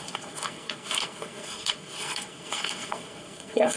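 Paper pages of a handmade junk journal rustling and flicking as they are leafed through: a handful of short, soft rustles and ticks.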